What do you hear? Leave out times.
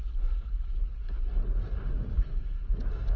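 Wind buffeting the microphone of a camera held low over the sea, a constant low rumble.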